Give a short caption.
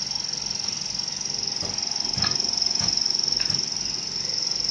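A steady high-pitched whine over a low hum.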